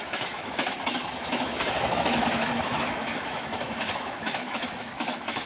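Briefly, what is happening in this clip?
A passenger express passing at speed behind an electric locomotive: a steady rush and a rapid clickety-clack of coach wheels over the rail joints.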